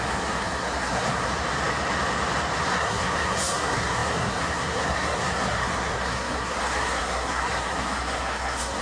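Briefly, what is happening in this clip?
Two GE AC44CW diesel-electric locomotives with V16 engines idling loudly: a steady diesel rumble with a constant high whine over it. Several short sharp hisses break in.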